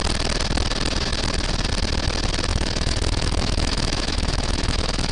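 Helicopter engine and rotor noise heard in flight from inside the cabin: a steady, even rush with a low rumble underneath and a thin, very high whine held throughout.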